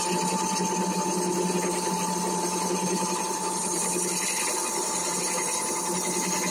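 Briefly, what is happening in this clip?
Wood lathe running with a steady hum while a turning tool cuts a spinning poplar blank.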